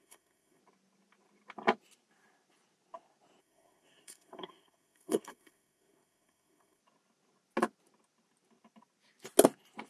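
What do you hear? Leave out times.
Light clicks, taps and clinks of small tools and parts being handled during bench soldering work on a small step-down converter board.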